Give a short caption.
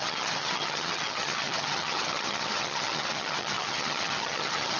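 Swollen river in flood rushing over falls and rapids.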